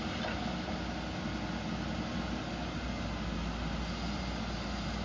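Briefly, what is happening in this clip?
JCB 3DX backhoe loader's diesel engine running steadily under load while the backhoe digs soil and dumps it into a truck, with a few sharp knocks from the bucket and soil.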